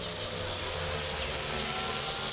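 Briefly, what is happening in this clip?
A motorcycle engine buzzing, growing steadily louder as it approaches.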